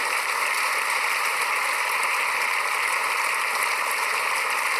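Crowd applauding steadily.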